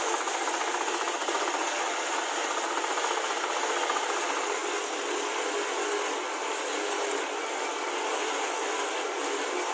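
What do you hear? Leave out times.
Homemade bench belt sander running with plywood pressed against the moving abrasive belt: a steady, even hiss of sanding over the motor's hum.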